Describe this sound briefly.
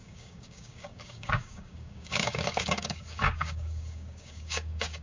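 A deck of cards being shuffled by hand: intermittent soft riffling and flicking of the cards, with a few sharper clicks.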